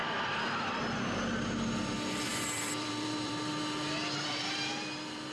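The DeLorean time machine's film sound: engine running and tires spinning on the pavement, with a steady mechanical whine joined by a lower steady hum about halfway through.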